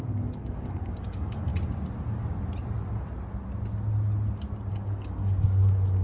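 Steel tire-chain links clinking and a load binder being worked to tighten the chain on a spring tensioner, making scattered sharp clicks, over a steady low hum.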